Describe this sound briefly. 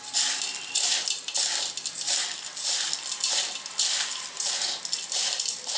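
Dry, crunchy chanachur mix of fried gram-flour noodles, fried dal and peanuts being tossed by hand in a stainless steel bowl. It makes a rapid, irregular rustling, with the hard pieces rattling against the steel.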